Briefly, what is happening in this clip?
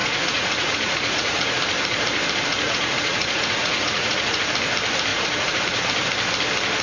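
MBO T49 buckle paper folder running steadily at high speed, feeding sheets through its rollers and belts and letter-folding them: a continuous, even mechanical rattle with no pauses.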